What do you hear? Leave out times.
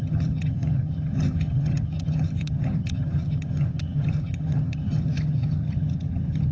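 Mountain bike rolling on asphalt, picked up by a GoPro mounted over the front wheel: a steady low rumble of wind and tyre noise with many small clicks and rattles from the bike.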